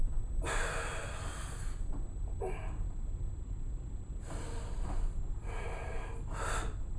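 A man breathing hard in forceful, noisy exhalations under the strain of holding flexed bodybuilding poses. There is a long breath about half a second in, followed by shorter, sharper ones.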